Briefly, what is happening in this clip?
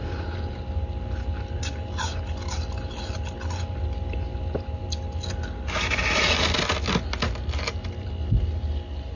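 Freezer frost crunching: scattered small crunches.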